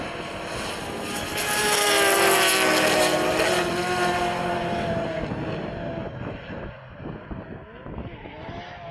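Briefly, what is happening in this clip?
Drift car's 750 whp 2JZ inline-six revving hard through a smoky slide, its pitch rising and falling with the throttle.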